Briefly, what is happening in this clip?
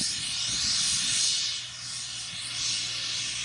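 A high-pressure jet hissing in uneven surges, over a steady low mechanical hum, consistent with machine-care cleaning.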